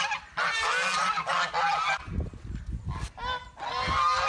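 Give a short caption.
A flock of geese honking, many calls overlapping, in loud bouts with short pauses between them.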